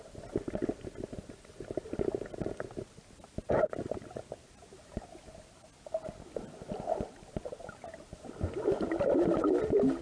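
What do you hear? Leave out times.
Muffled underwater sound picked up by a camera held below the surface over seagrass: irregular gurgling and rumbling water movement with scattered clicks.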